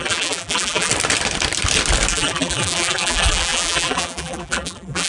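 Anti-static bag crinkling and rustling as it is pulled open and a Mini-ITX motherboard is slid out of it: a dense run of small crackles that thins out near the end, with one last short rustle.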